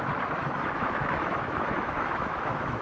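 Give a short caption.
Motorcycle riding along a paved road at steady speed: an even rush of wind and road noise with the engine underneath.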